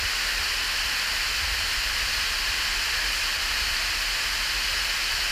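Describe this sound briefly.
Small waterfall pouring down a narrow rock gorge: a steady, even rushing hiss.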